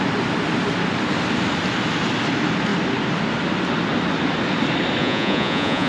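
Steady city street noise: a continuous wash of traffic, with a faint high whine in the middle.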